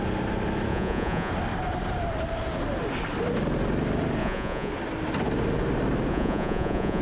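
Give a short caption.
Go-kart engine running.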